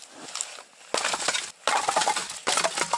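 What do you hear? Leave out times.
Split firewood clattering and knocking as chunks are tossed onto a woodpile, many sharp wooden knocks in quick succession.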